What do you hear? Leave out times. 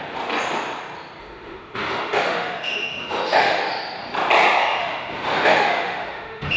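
Squash rally.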